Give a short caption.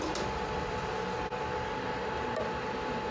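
Pasta boiling in a pot on a glass-top hob: a steady bubbling hiss over a steady hum.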